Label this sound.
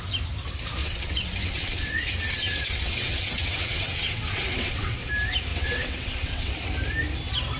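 rooster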